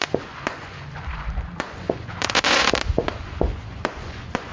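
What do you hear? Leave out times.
Magnum Series Moon Cake, a Category 2 consumer firework cake, firing a stream of small shells: sharp cracks and pops at irregular spacing.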